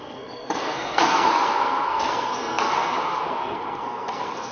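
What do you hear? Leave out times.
Frontenis rally.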